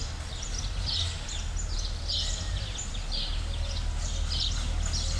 Georgioupoli, Crete, soundscape with pigeons
standing at the kids zone...
Georgioupoli, Greece, 3 May, 16:10